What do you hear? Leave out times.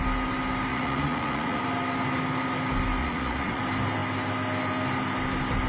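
Diesel engine of a heavy multi-axle dump truck (31,000 kg gross) running at a low, steady speed as the truck crawls forward over gravel.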